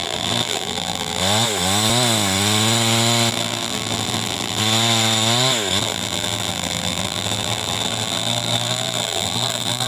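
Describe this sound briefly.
Small two-stroke chainsaw running under load as it cuts into the trunk of a large albasia tree, its engine note dipping and rising as the chain bites.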